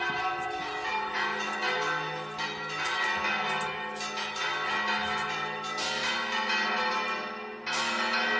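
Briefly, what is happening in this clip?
Several church bells pealing together, their strokes overlapping in a continuous, uneven clangour.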